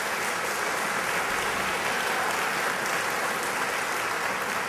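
Audience applauding: a dense, steady sound of many hands clapping.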